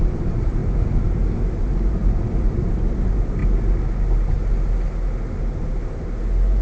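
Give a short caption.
A 2016 VW Golf GTI Performance's 2.0-litre turbocharged four-cylinder engine and its tyres, heard from inside the cabin while driving at town and country-road speeds: a steady low rumble.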